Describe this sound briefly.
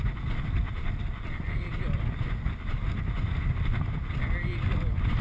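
Wind buffeting a chest-mounted action-camera microphone on a rider galloping a racehorse, a steady rough rumble with the horse's galloping hoofbeats on the dirt track muffled within it.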